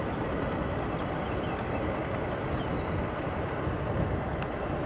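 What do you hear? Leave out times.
Steady rush of tyres and wind while riding a Segway Ninebot Max G2 electric scooter along a trail. A jet airplane passes overhead.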